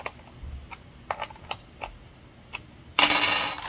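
A few light scattered clicks, then near the end a loud half-second metallic rattle: the saw chain of an Echo DCS-2500T electric chainsaw pulled by hand along its guide bar to check the tension after the adjustment was backed off a quarter turn.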